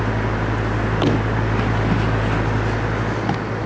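A steady low hum under an even hiss, with a faint click about a second in and another a little past three seconds.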